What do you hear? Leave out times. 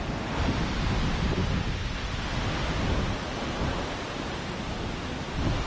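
A tall waterfall, about 60 metres high, crashing into its plunge pool: a steady, even rush of falling water, with uneven low gusts of wind and spray buffeting the microphone.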